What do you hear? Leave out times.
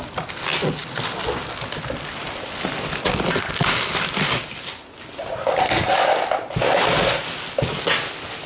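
Shiny metallic gift-wrap foil being torn and crumpled off a boxed present, in irregular crinkling bursts.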